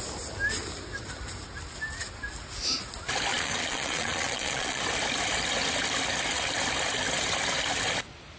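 Small woodland stream splashing and trickling down a little cascade over mossy rocks, starting about three seconds in and cutting off abruptly near the end. Before it, a low rumble.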